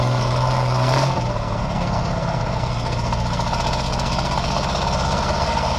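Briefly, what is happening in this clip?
Engine of a wheeled work machine running steadily as it drives.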